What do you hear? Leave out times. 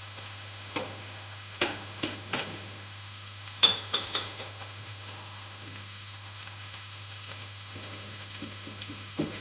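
Beaten egg frying in hot oil in a nonstick pan, a steady sizzle as the omelette cooks on its first side.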